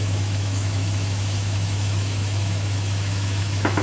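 Sauce sizzling faintly as it is poured into a hot wok of fried prawns, over a steady low hum. A few quick clinks come close together about four seconds in.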